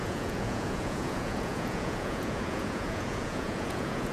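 Steady rushing of churning whitewater pouring out below a dam.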